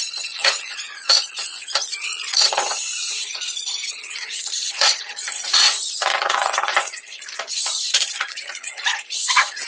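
Straightedge being drawn and sawed across a wet sand-cement floor screed to level it: a run of gritty scrapes and small sharp clicks, with longer scraping strokes about halfway through.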